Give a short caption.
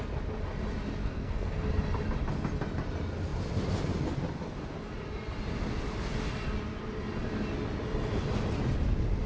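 Train rolling past, its wheels clicking and clattering over the rails in a steady, loud run.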